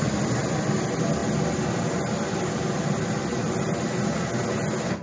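Red HIT insecticide aerosol spray burning as a jet of flame: a loud, steady rushing of the ignited spray, which cuts off suddenly near the end. The flame comes from the can's contents, which the speaker says are kerosene pressurised with LPG.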